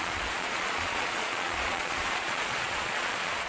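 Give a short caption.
Heavy rain falling steadily on tarpaulins held overhead, a loud continuous rushing hiss.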